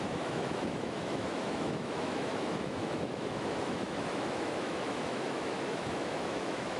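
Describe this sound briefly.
Ocean surf breaking close by and washing up the sand: a steady, continuous rush of water.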